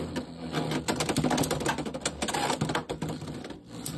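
Two Beyblade X spinning tops, Helm Knight 3-80 Needle and a red opponent, battling in a plastic stadium: a fast, irregular clatter of clicks and knocks as they hit each other and the stadium walls, over a steady spinning hum.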